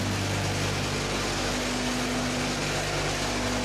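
Steady hum of a running machine: an even low drone with a fainter held tone above it, under a constant hiss.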